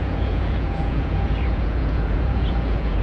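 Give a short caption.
Steady low rumble of outdoor ambience with a faint steady hum, and short high bird chirps scattered throughout.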